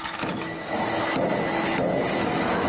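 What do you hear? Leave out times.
Big Brute industrial vacuum cleaner running steadily, its hose nozzle sucking up sawdust and wood chips from inside a woodworking machine: a loud rush of air over a held motor tone.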